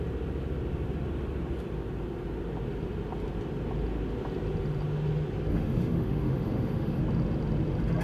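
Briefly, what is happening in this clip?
Car driving on a wet road, heard from inside the cabin: steady engine hum and tyre noise.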